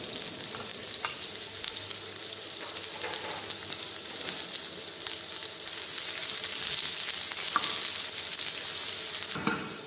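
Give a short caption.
Sliced onions sizzling in hot oil in a non-stick pan, stirred with a wooden spatula that gives a few light taps and scrapes.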